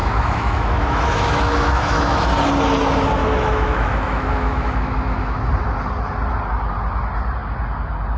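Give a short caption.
Wind rumbling on the microphone over a steady outdoor hiss.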